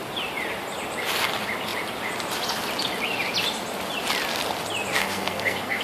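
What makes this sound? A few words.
songbird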